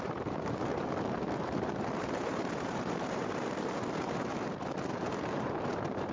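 Steady loud wind noise buffeting the microphone from a moving vehicle, an even rush mixed with tyre and road noise.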